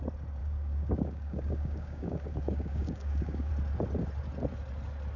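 Alfa Romeo 2600 Berlina's twin-carburettor inline six-cylinder engine idling steadily, with an irregular flutter of short soft bursts over the low hum.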